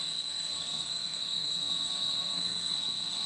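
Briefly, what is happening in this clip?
Snack pellet extrusion line running: a steady machine hum with a constant high-pitched whine over it.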